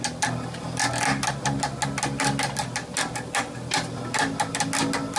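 Electric bass guitar being finger-plucked, its unamplified strings heard directly: a quick run of sharp string plucks and clicks, several a second, with faint low notes ringing under them.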